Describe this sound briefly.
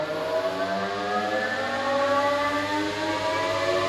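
A motor-driven machine spinning up, its whine made of several tones rising slowly and steadily in pitch over a steady low hum.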